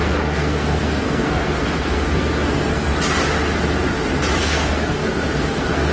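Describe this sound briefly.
Multivac T600 tray sealer running with a steady, pulsing low hum, with a few brief hisses scattered through.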